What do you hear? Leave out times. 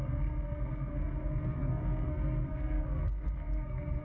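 Wind buffeting the microphone of a bicycle-mounted action camera while riding on the road, a loud steady rumble with road and tyre noise underneath.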